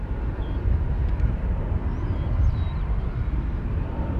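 Steady low rumble of distant jet aircraft engines, with a faint thin whine and a few faint short high chirps.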